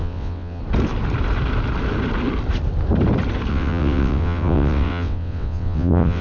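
Wind rushing over the camera microphone and mountain bike tyres rolling fast over a gravel trail, with a few sharp knocks and rattles as the bike hits bumps.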